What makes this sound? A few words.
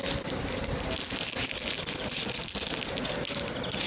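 glove rustling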